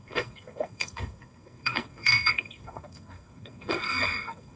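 Eating crunchy granola cereal close to the microphone: scattered spoon clicks against a bowl, the sharpest about two seconds in, and a short crunch of chewing about four seconds in.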